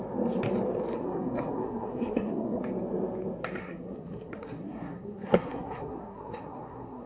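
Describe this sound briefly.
A plastic action figure being handled and turned in the hands: scattered small clicks and taps of plastic, over a steady low hum.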